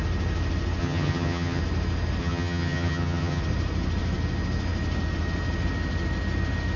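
Steady low aircraft engine drone with a rushing hiss and a faint high whine, holding level without rising or falling.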